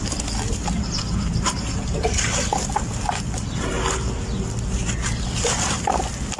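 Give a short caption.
Hands squeezing and crumbling soft, dusty dirt in a wet bowl, with soft crumbling and patting and a few small sharp ticks.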